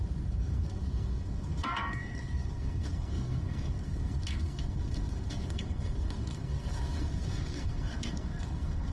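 Fish grilling, with faint sizzling and scattered small crackles over a steady low rumble. About one and a half seconds in comes one sharp metallic clink that rings briefly.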